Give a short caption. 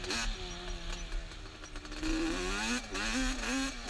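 Yamaha Banshee's twin-cylinder two-stroke engine revving up and down as the quad is ridden over a dirt trail, its pitch climbing and dropping again and again. Wind rushes over the microphone in gusts.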